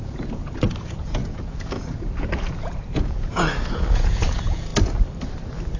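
Wind rumbling on the microphone and water lapping against a plastic fishing kayak, with a few sharp knocks and clicks from handling the rod and spinning reel while a hooked fish is reeled in.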